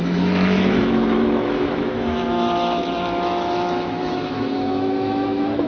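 GT3 race car engine under load, its pitch climbing gradually as it accelerates.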